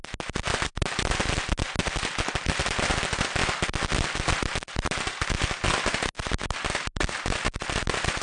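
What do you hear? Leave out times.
A long strip of Black Cat firecrackers going off one after another in a dense, unbroken crackle of bangs, with a couple of brief lulls.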